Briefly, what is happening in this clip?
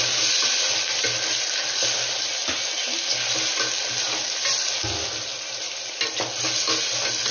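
Chopped tomatoes and onions sizzling in hot oil in an aluminium pressure cooker, stirred with a wooden spatula that knocks against the pot now and then. Steady sizzle with a few sharp clicks of the spatula.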